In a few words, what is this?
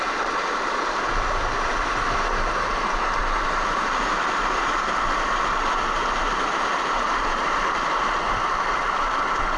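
stream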